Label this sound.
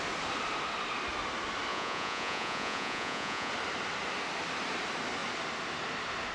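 rushing noise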